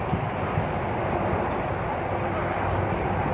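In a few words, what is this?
engine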